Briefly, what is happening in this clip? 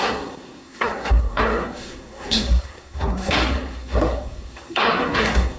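A long steel flat bar clanking and scraping against the metal balusters of a spiral staircase as it is worked through them: a dozen or so irregular ringing metal knocks, each with a dull thud underneath.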